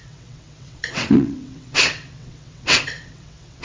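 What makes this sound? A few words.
breathing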